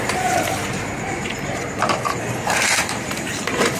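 Mostly near silence, with a few soft rustles and scrapes about two and three seconds in: hands gathering chopped okra scraps on a concrete floor.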